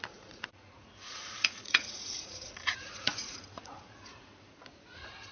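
Curd and granulated sugar spooned into a steel mixer-grinder jar: a spoon scraping and clicking on steel, with a soft hissing rustle from about a second in until nearly four seconds, then a few light clicks.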